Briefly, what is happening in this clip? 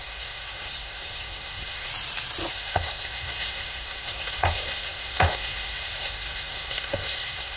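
Chopped leeks sizzling in oil in a frying pan, with a steady hiss, while a wooden spatula stirs them and knocks against the pan now and then.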